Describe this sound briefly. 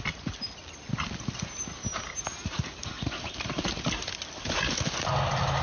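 Horse cantering on a sand arena.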